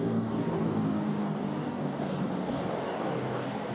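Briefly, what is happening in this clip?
Motor vehicle engine running.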